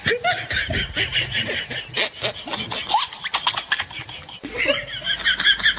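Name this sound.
laughter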